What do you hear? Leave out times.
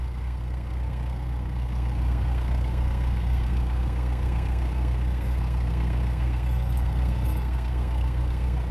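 Farm vehicle engine running steadily at a constant speed.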